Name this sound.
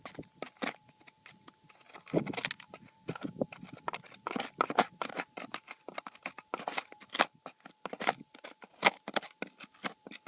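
digging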